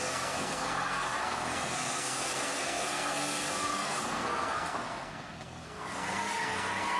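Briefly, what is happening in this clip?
Nissan 300ZX doing smoky donuts: the engine revs high while the spinning rear tyres screech on the asphalt.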